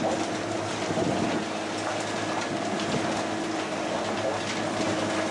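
Hail and heavy rain pelting a catamaran's deck: a dense, steady hiss full of small sharp ticks from the stones striking, over a faint steady hum.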